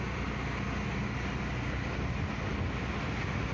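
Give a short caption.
Bajaj Compact 4S auto-rickshaw's four-stroke single-cylinder engine running steadily at cruising speed, heard from inside the open cabin with road and wind noise.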